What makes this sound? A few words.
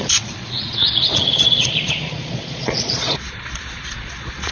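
birds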